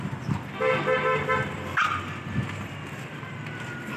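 A vehicle horn on the street honks three short beeps in quick succession about half a second in, followed by one brief sharp high-pitched sound, the loudest moment, over a steady low traffic hum.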